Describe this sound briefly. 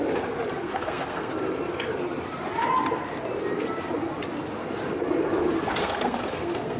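Domestic pigeons cooing steadily in a loft, several birds overlapping.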